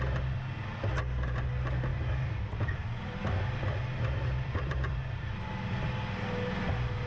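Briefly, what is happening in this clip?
Kubota compact tractor's diesel engine running steadily as the tractor drives over rough ground, with frequent rattles and knocks from the machine.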